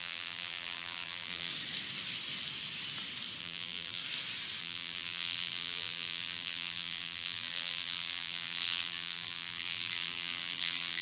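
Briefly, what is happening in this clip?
Beef steaks sizzling on a stone slab heated over a wood fire, a steady frying hiss.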